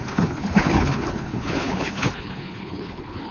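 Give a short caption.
Garbage truck engine revving up and down several times, the revs driving its hydraulics as it packs trash. Scattered knocks and clatter.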